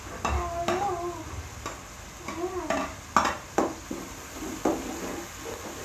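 A metal spoon scraping and clanking against an aluminium cooking pot while chopped tomatoes and green chillies are stirred into hot frying masala, with a faint sizzle. The knocks come irregularly, about one every half second to second.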